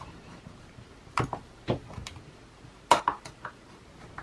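Small screwdriver driving screws into the metal front plate of a Strathearn SLC3 planar loudspeaker: a few light, scattered clicks and ticks of metal on metal, the sharpest about three seconds in.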